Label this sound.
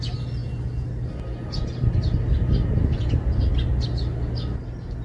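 sparrow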